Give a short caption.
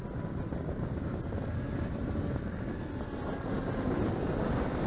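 Wind rumbling on the microphone, with the thin, steady drone of an RC model plane's motor and propeller flying overhead.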